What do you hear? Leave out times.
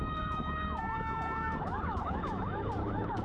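Police siren alternating between two tones.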